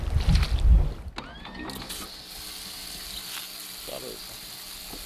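A loud low rumble that cuts off about a second in. It is followed by the steady hiss of a deck-wash hose spraying water onto the anchor chain and the bow deck, with a few faint clicks.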